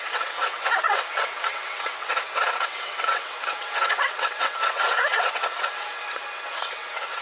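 Hand carving tool cutting and scraping 15-pound high-density urethane foam board, short strokes in irregular clusters as chips are cut away.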